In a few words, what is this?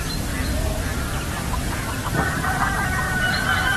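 rooster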